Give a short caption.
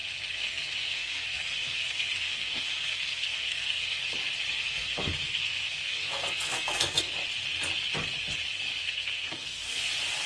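Butter and oil sizzling steadily in a hot stainless steel skillet.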